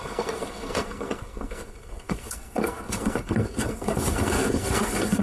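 Cardboard box and packaging being handled: rustling, with several sharp light knocks and taps as the flaps are moved and folded.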